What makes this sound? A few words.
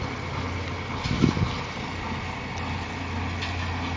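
machine hum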